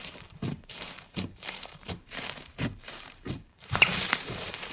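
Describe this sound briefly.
A hand kneading and pressing a lump of porous yellow slime, giving irregular crackling and squishing with each squeeze.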